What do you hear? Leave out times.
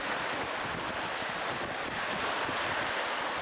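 Small sea waves washing and breaking in shallow water at the shore, a steady surf hiss, with wind rumbling on the microphone.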